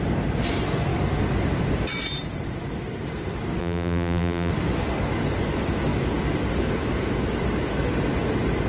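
Steady low rumbling noise, with a sharp metallic clink about one and a half seconds in as a hex key is worked on the bolt of a steel length stop.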